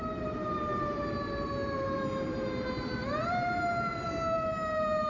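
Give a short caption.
Emergency vehicle sirens wailing.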